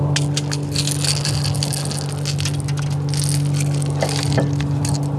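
Irregular small clicks and scratchy handling noises as a largemouth bass is unhooked from a jerkbait's treble hooks, over a steady low hum.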